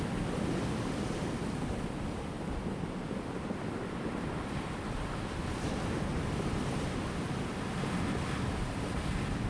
南田海岸親水公園, 達仁鄉, Taiwan - the waves
Sound of the waves, Rolling stones, wind
Zoom H2n MS+XY
Taitung County, Daren Township, 台26線, 23 March